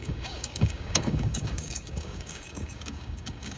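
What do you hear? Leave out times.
Car keys jangling with scattered small clicks as the key is readied in the ignition just before the engine is started.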